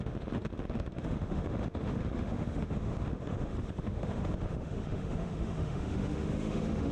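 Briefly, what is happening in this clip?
Motorcycle riding on the road, its engine note heard under heavy wind rush on the camera microphone.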